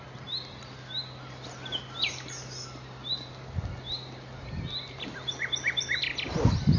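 Common nightingale singing: a slow series of short, rising whistled notes repeated about once a second, then a faster, louder phrase of varied notes near the end.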